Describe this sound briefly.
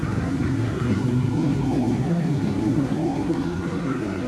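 A wailing siren.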